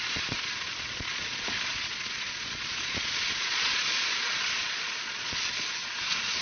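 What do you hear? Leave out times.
Uttapam batter sizzling on a hot pan.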